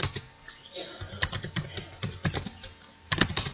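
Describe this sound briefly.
Typing on a computer keyboard: irregular runs of keystrokes in quick clusters, with short pauses between words.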